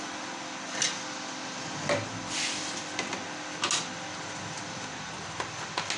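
Scattered light clicks and taps of hands handling parts in a car's engine bay, about eight in all, over a faint steady hum, with a brief hiss near the middle.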